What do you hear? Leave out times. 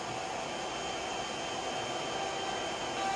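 Router spindle of a Romaxx WD-1 CNC router whining steadily as its bit carves a grid of pyramids into a wooden trivet blank.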